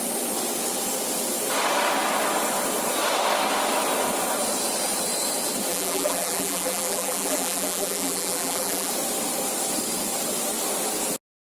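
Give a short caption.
Steady, loud mechanical hiss and rumble of a spiral-pipe submerged arc welding line running.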